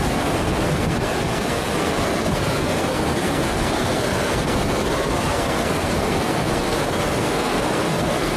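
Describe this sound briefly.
Steady, unbroken noise of ocean surf mixed with wind on the microphone.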